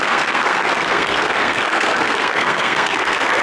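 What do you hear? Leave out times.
Audience applauding.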